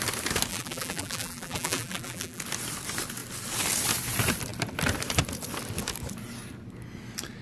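Paper crinkling and rustling as bakery tissue paper and a paper bag around donuts are handled, a dense crackle that is busiest in the middle and thins out near the end.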